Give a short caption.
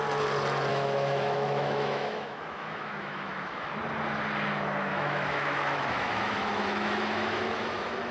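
Supercar engines on a racetrack, one car after another: the revs climb and drop back sharply with each upshift.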